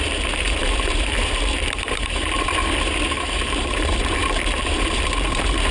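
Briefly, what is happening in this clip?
Mountain bike rolling over a rough gravel track: tyre crunch with scattered clicks and rattles, over a steady wind rumble on the microphone.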